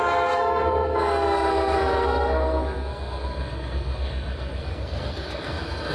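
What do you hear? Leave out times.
Horn of a Norfolk Southern diesel freight locomotive blowing a loud chord as it passes.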